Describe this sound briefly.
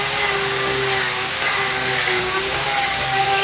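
Angle grinder fitted with an Arbortech TurboPlane blade, running steadily as it shaves and scrapes rough-sawn timber. Its whine wavers slightly in pitch as the blade bites into the wood.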